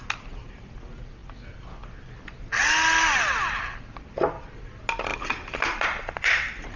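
Electric salt and pepper grinder's small battery motor runs empty for about a second, its whine falling away as it stops. It is followed by a run of sharp clicks and knocks as the plastic body is handled.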